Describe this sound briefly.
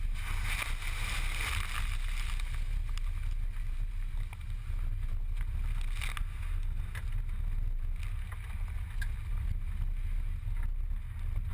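Suzuki Grand Vitara driving along a muddy dirt track, heard through a camera mounted on the outside of the car: a steady low rumble of engine, road and wind buffeting.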